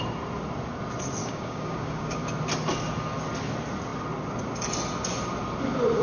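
Steady background noise of a rail station concourse, with several short, sharp clicks and knocks scattered through it.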